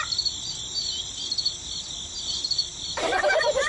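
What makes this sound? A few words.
rooster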